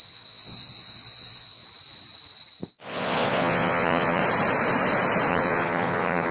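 Waterfall water rushing over rock, under a steady high-pitched insect chorus. A brief dropout about three seconds in marks a cut, after which the water rush is fuller.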